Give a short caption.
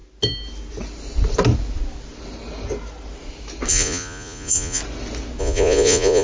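Metal parts of a small cast-iron prayer-bead lathe being handled and adjusted by hand.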